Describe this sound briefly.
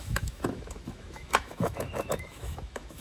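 A craft knife cutting through a plastic milk bottle: irregular clicks and scratchy scrapes as the blade is worked along the cut.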